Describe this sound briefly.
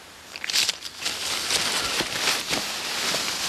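Nylon tent fabric rustling and scraping as gloved hands pull a tent door open.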